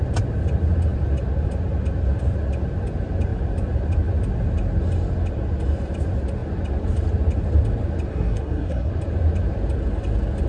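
Car cabin noise while driving: a steady low engine and road rumble, with faint regular ticks about two or three a second. The sound cuts off suddenly near the end.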